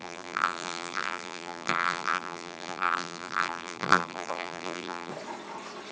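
Tape-runner adhesive dispenser drawn across paper in a run of short strokes, mixed with paper being handled and pressed down. There is a sharp click a little past three and a half seconds in, then it goes quieter.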